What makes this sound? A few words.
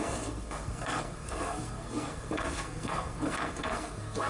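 stirring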